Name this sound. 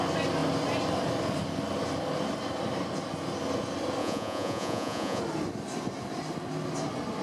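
boat engine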